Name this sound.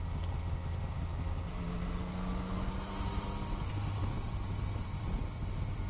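motorcycle engine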